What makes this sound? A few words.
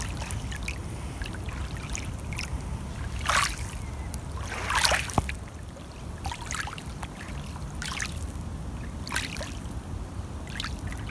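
water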